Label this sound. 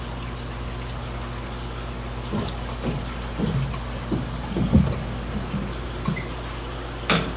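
water splashing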